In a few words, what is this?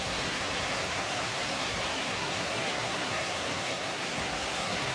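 waterfall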